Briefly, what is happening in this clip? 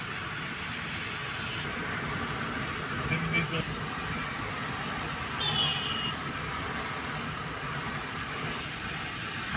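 Steady road and engine noise heard from inside a moving car's cabin at highway speed.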